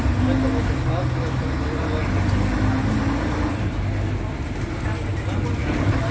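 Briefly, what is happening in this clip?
Engine of a vintage bus running as it drives, heard from inside the passenger saloon as a steady low hum.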